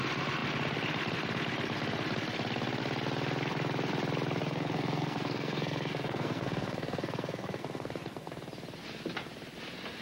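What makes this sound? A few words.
car engine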